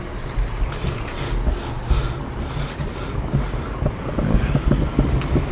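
Low rumble of a motor vehicle on the street, with a few short knocks.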